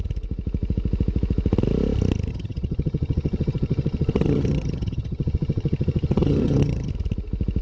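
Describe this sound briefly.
Suzuki DR-Z400S single-cylinder four-stroke engine, with a Higashi aftermarket exhaust, idling while the throttle is blipped again and again.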